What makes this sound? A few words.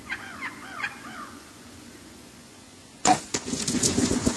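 turkeys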